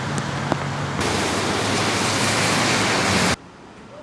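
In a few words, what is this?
ambient noise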